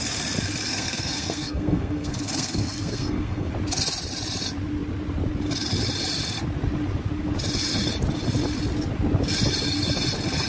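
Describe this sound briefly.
Wood lathe running with a steady hum while a carbide-tipped turning tool cuts a spinning wood blank, giving a scraping cutting noise.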